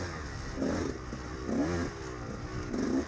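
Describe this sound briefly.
2013 KTM 200XC-W 200cc two-stroke single-cylinder dirt bike engine revving up and down over and over as the rider blips and rolls the throttle.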